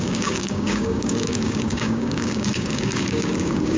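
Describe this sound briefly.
Blue Bingsu bead slime being squeezed and kneaded by hand, its beads crackling and popping in a dense, continuous run of crunches.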